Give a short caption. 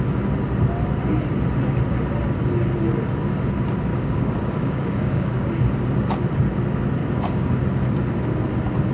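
Steady low hum and hiss of background noise.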